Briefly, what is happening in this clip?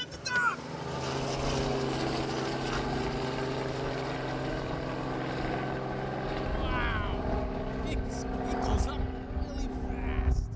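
Light tour helicopter lifting off and flying away overhead, its rotor and engine giving a steady drone.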